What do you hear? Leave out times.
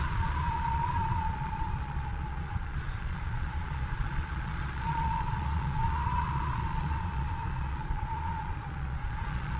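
Airflow buffeting the microphone of a camera carried on a paraglider in flight: a steady low rush of wind noise, with a thin wavering whistle that comes and goes.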